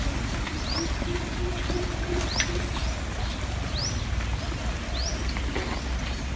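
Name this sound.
bird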